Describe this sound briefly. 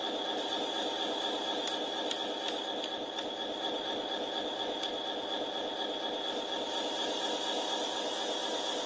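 Steady engine-like hum with a fine rattle from a radio-controlled model truck and lowboy trailer while the trailer's rear loading ramps lower.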